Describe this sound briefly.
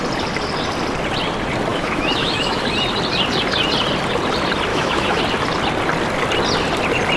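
River water running steadily, with birds chirping and singing over it.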